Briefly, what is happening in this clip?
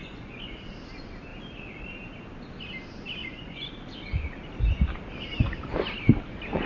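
Woodland birds chirping, with a few sharp knocks.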